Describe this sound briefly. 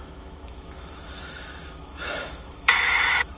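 Three bursts of radio static from a railroad scanner, each cutting in and out abruptly.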